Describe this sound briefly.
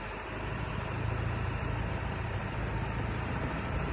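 A vehicle driving slowly along a gravel quarry road, heard from inside: steady engine and road noise.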